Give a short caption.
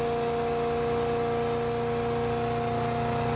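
The rebuilt engine of a 1973 Caravelle cuddy-cabin fishing boat running steadily under way at about 2,500 rpm while warming up, its pitch shifting slightly a few times.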